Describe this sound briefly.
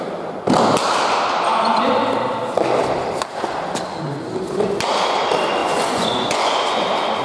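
A rally of Basque pelota: the hard ball strikes the walls and floor of the indoor court again and again with sharp knocks that ring out in the hall, amid players' calls.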